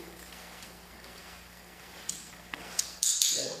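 Footsteps on foam floor mats as a person walks around a sitting dog: a few light taps, then a short scuffing sound just past three seconds, over a faint steady hum.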